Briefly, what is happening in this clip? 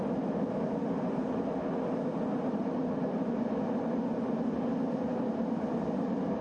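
Saitama Railway subway train running through the tunnel, heard from inside the front car: a steady rumble of wheels and traction motors.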